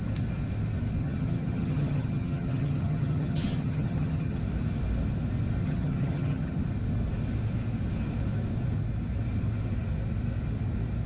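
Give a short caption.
Steady low rumble of a regional train running along the line, heard from inside the driver's cab.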